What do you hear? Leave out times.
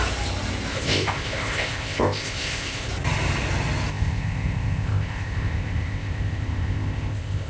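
Raw chicken pieces pressed and turned in a tub of flour by hand: soft rustling and patting over a steady low hum.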